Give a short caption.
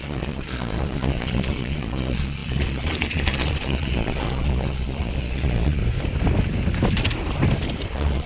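Wind buffeting the camera microphone over a steady low rumble of mountain bike tyres rolling across sandstone slickrock.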